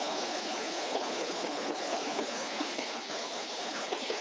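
A JR Freight EF66 electric locomotive running through the station, followed by its loaded container wagons. Their wheels give a steady rushing noise and an irregular clatter of clicks over the rail joints, which grows busier after about a second.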